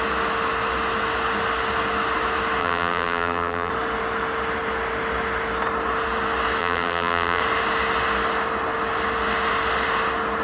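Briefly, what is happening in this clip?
Hot air rework station blowing: a steady hiss of air with a steady hum under it.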